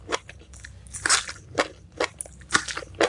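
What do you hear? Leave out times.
Close-miked eating: crisp crunching and chewing of raw vegetables with rice, in quick runs of crunches broken by short pauses.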